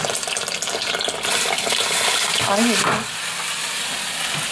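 Hot water from a kettle pouring into an enamel pot of onion, carrot, cabbage and pork frying in oil, hissing and crackling as it hits the hot fat. The pouring stops about three seconds in, leaving a quieter sizzle.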